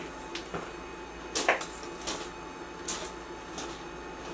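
A person getting up from a mesh office chair and moving away: a few light knocks and rustles, the loudest about one and a half seconds in, over a steady background hum.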